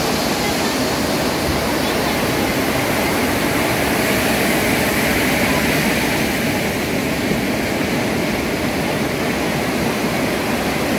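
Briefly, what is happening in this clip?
Ocean surf breaking on a beach and washing around pier pilings, a steady wash of waves that swells a little now and then.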